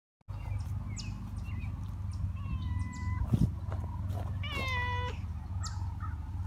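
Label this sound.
cat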